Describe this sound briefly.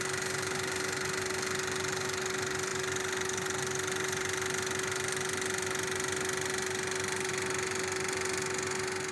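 Bauer cinema film projector running: a steady mechanical clatter with a held hum.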